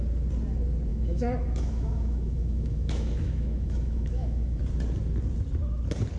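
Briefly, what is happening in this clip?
Sports hall ambience: a steady low rumble with distant voices of players and a few sharp smacks of badminton rackets hitting shuttlecocks on the courts.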